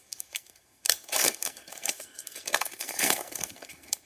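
Plastic cello wrapper of a trading-card pack being torn open and peeled back, crinkling, with louder bursts of crinkle about a second in and again just past three seconds.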